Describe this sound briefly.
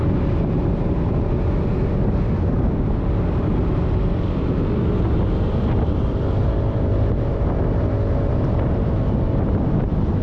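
Wind rushing over the microphone of a camera on a moving vehicle, with steady road noise.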